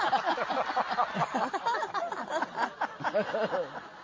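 Several people laughing and chattering over one another, with quick repeated voice bursts and no single clear speaker.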